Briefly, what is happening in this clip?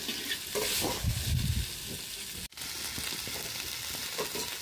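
Noodles sizzling in a wide metal wok over a wood fire, with a metal spatula scraping and clicking against the pan as they are stirred.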